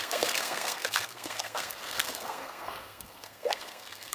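Shallow seawater at the water's edge lapping and splashing, with many short splashes as something is dipped and moved through it.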